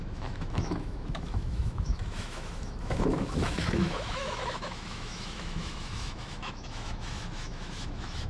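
Packing material from a new griddle's box being handled: cardboard and styrofoam rustling and scraping, with scattered clicks. A louder stretch of rubbing comes about three seconds in.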